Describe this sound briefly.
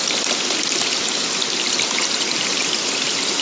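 Tropical forest ambience that changes abruptly several times.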